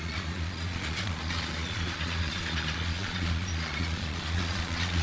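CSX freight train's covered hopper cars rolling past: a steady rumble of steel wheels on the rails, with a few faint clicks.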